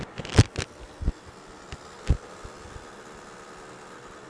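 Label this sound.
laptop fan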